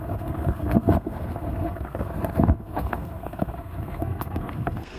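Gravel bike descending a rough gravel track: tyres rumbling over stones, with irregular knocks and rattles from the bike and wind on the microphone.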